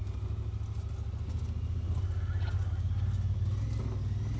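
Off-road vehicle's engine running steadily on a trail, a low drone that slowly gets louder.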